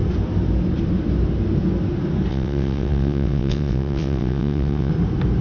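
A steady low mechanical drone runs throughout, with a handful of short, light clicks scattered through it.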